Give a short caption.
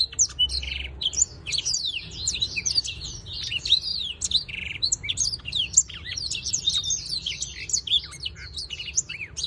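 Black-throated canary singing: a long, unbroken run of fast, high twittering chirps and trills.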